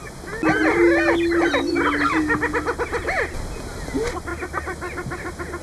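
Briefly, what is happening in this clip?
Greater prairie-chickens on a lek, several males booming at once.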